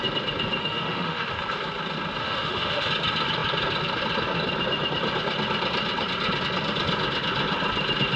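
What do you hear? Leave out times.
JENZ HEM 593-R truck-mounted wood chipper running steadily under load, chipping poplar logs fed in by its crane, with the chips blowing out through the discharge spout. It makes a dense, continuous machine noise with several held tones.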